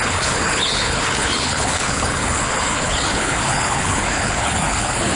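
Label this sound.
insects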